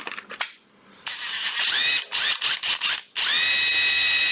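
National EZ7540 brushless cordless impact driver run with no load in a trigger test. A few sharp clicks come first as the battery pack is snapped on. Then several short trigger pulls follow, each a whine that rises quickly in pitch. From about three and a half seconds in it runs at a steady full-speed whine.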